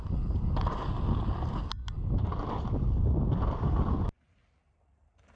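Wind rushing over the microphone as a mountain bike rolls along a dirt trail, with a couple of sharp clicks about one and a half seconds in. The sound cuts off suddenly near the end and drops to a much quieter background.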